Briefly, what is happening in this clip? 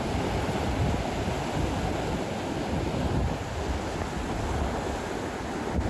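Steady ocean surf breaking on the beach, with wind buffeting the microphone in low rumbling gusts.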